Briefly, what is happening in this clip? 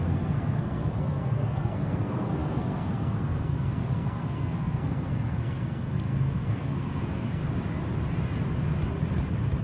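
Steady low rumble of road traffic.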